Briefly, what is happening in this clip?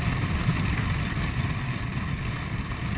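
Honda Forza 125 scooter's single-cylinder engine running as it rides along, mixed with rushing wind on the microphone.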